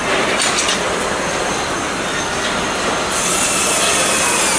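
Body-shop machinery on a car assembly line: industrial robots and line equipment running as a steady, dense mechanical din. Short hisses come about half a second in, a higher hiss sets in past the middle, and a faint whine falls slightly near the end.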